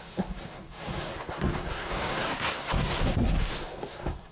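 Cardboard boxes knocking and scraping as a boxed desktop PC is lifted out of a large shipping carton, with a heavy thump about three seconds in.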